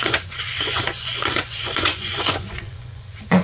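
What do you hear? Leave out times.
Stack of paper prop dollar bills flicked through by hand as they are counted: a quick run of crisp paper rustles and snaps.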